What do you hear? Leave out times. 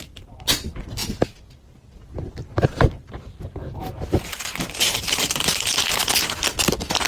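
Thin plastic wrapper from a Miniverse capsule being crinkled and torn by hand. A few light clicks and taps come first.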